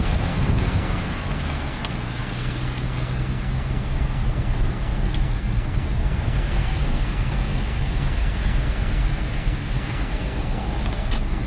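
Steady engine hum and tyre and road noise heard from inside a moving car's cabin, the tyres running on a wet road.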